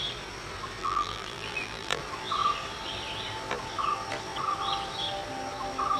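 Forest birds calling, short chirps repeating every second or so with higher warbling calls between them, over a steady insect drone. Two sharp clicks stand out in the middle.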